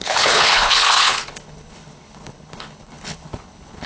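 Cardboard ready-meal packaging handled close to the microphone: a rustling, scraping burst lasting just over a second, followed by a faint click near the three-second mark.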